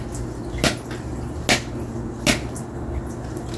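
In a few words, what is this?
greens snapping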